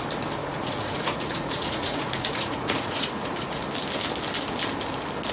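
Small clear plastic parts bag crinkling with many quick, irregular crackles as fingers work a piece stuck at the bottom of it out.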